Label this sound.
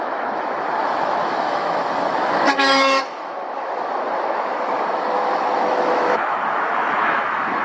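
road traffic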